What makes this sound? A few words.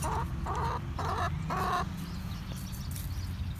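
chicken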